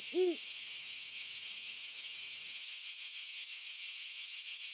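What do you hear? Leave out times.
An owl hooting at night: three low hoots.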